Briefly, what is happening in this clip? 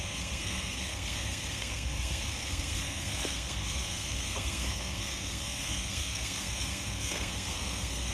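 Black smoke grenade burning with a steady hiss as it pours out smoke, over a low rumble of wind on the microphone.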